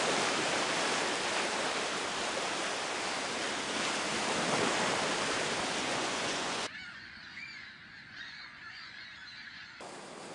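Surf breaking and washing up on a beach. About six and a half seconds in it cuts off abruptly to a flock of gulls calling, many short cries over a quieter background.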